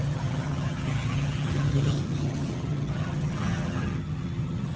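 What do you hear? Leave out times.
Several vintage pre-war racing car engines running at low revs as the cars drive off one after another, a loud, continuous low engine sound that swells and shifts as each car passes.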